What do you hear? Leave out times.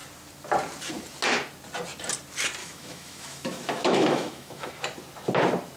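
Wooden blocks knocking and sliding against plywood as they are handled and stacked, in a series of irregular knocks and scrapes.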